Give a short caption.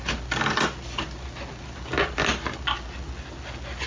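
Scissors cutting through thin cereal-box cardboard: irregular short snips and crunches, some coming in quick clusters.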